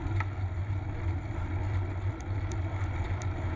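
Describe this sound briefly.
Steady wind rumble on a bicycle-mounted action camera's microphone while riding, mixed with tyre noise on asphalt.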